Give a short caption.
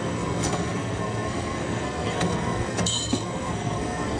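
A hydraulic metal-chip briquetting press running, a steady mechanical hum from its power unit.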